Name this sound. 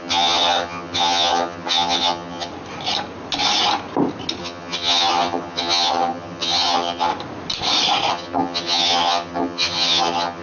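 vegetable peeler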